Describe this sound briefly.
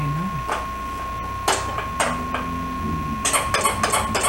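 Small toy pieces being handled and knocked together on a box.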